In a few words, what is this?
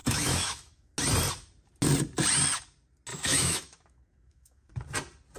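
power drill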